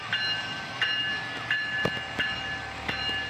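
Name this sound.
semi truck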